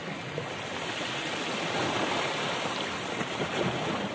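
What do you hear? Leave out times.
Road and wind noise heard inside a moving car.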